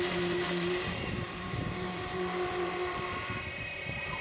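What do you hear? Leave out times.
Two-spindle CNC wood-turning lathe cutting two wooden spindles at once: a noisy cutting sound over a steady machine hum.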